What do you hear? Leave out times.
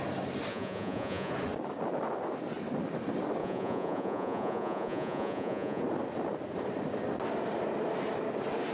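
A freight train running on the rails, heard from aboard one of its cars: a steady, loud rumble and rattle of wheels.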